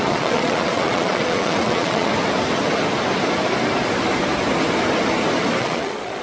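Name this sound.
stream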